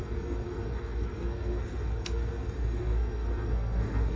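Steady low rumble of a passenger train running at speed, heard from inside the coach, with a freight train passing close alongside; a single sharp click about two seconds in.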